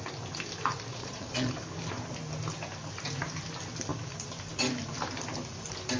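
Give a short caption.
Chicken pieces coated in grated galangal deep-frying in a stainless steel wok of hot oil, with a steady bubbling sizzle. The chicken is dark brown and nearly cooked.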